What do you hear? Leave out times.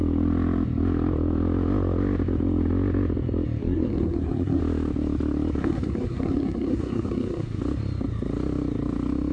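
Trail motorcycle engine running steadily at a fairly even throttle, with scattered clattering knocks from the bike riding over stones.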